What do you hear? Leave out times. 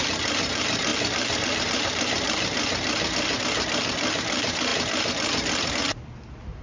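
Landis L sole stitcher running, its needle and awl cycling in a rapid steady rhythm over a motor whine as it stitches a leather midsole onto a boot's welt.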